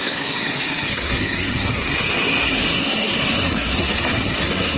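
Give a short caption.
Onboard sound of an ARRMA Granite Voltage 1:10 RC monster truck driving over rough asphalt. Its brushed 20T electric motor gives a high whine that rises and falls with the throttle, over a heavy low rumble of tyres and chassis vibration.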